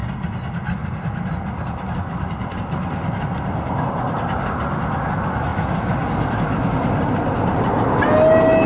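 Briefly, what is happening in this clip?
Steam locomotive hauling a train of coaches approaches, its running noise growing steadily louder.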